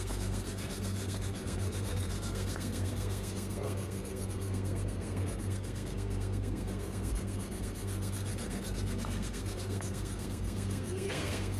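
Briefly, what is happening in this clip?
Colored pencil scratching rapidly back and forth on paper as it shades in an area of a coloring page, in a continuous stream of quick strokes over a steady low hum.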